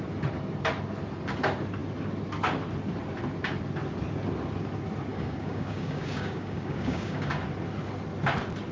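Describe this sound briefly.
Indesit IDC8T3 condenser tumble dryer running mid-cycle.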